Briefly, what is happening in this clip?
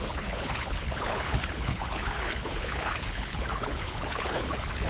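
Wind buffeting the microphone in a steady low rumble, over the noise of water around kayaks on the move, with scattered short splashes.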